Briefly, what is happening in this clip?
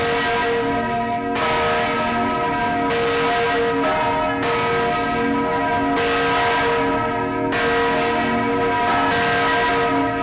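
Several large swinging church bells pealing together, heard close up inside the belfry.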